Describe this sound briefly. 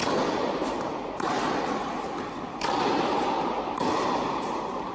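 Tennis rally.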